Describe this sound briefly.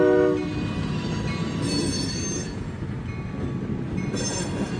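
Locomotive horn sounding a few short blasts.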